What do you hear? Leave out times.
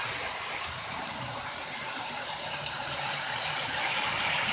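Toy train running round a plastic oval track: a steady hissing whirr with rapid fine clicking, swelling louder and fading again several times as the train comes near and goes away.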